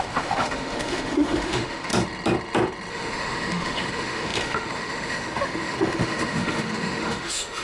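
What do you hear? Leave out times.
Hand tools working wood: irregular knocks and taps mixed with rasping and scraping strokes.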